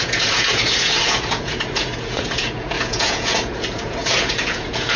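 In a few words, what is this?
wrapping paper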